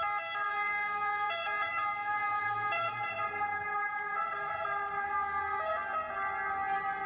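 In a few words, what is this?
ambulance siren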